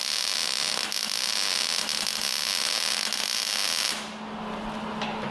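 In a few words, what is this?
MIG welder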